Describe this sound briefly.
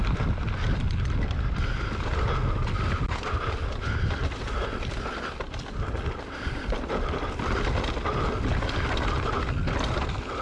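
Mountain bike riding fast down a dirt singletrack: wind rushing over the camera's microphone, with tyres on loose dirt and the bike rattling over bumps.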